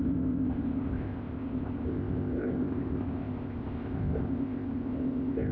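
A steady electrical hum of laboratory apparatus, several low tones held level and unbroken, with a low rumble beneath.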